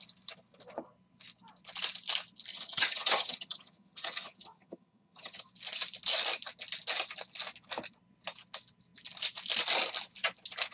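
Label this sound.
card pack wrapper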